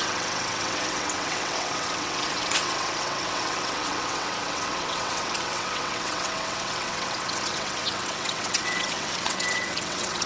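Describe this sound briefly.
Water trickling and pouring steadily.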